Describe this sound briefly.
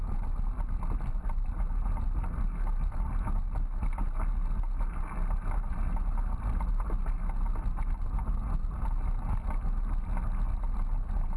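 Steady rumble of a bicycle riding a leaf-covered dirt trail, picked up by a GoPro mounted on the handlebars: tyres on the ground and the bike's vibration.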